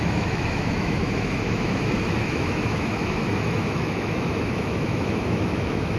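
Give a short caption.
Steady rushing of a small river swollen by heavy rain, flowing high and brown along its concrete channel.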